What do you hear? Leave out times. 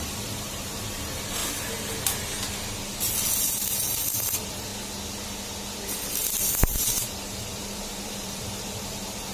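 Stick (arc) welder striking two short tack welds on steel tubing, each a brief crackling hiss.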